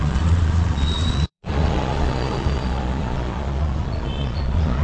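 Motorbike being ridden: a steady low rumble of engine and wind noise. It drops out abruptly for a split second about one and a half seconds in.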